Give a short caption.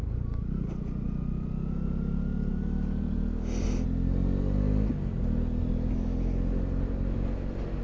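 Honda CB125R's single-cylinder 125 cc engine accelerating through the gears.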